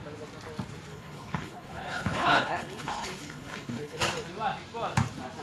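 A basketball bouncing on a concrete court in a few scattered thuds, amid a laugh and players' voices.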